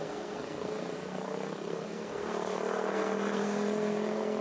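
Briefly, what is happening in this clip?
Hydraulic excavator's diesel engine working under load.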